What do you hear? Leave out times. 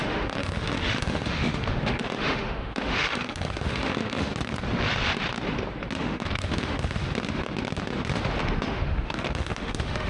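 Fireworks display.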